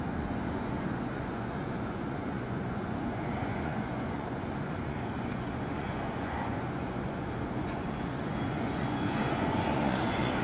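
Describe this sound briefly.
Jet airliner engines of landing aircraft.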